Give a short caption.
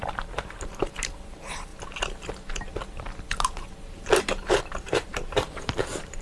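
Close-miked eating sounds of a person chewing spicy tteokbokki with flat glass noodles and Vienna sausages: a steady run of small wet clicks and smacks. A few louder, noisier bursts stand out.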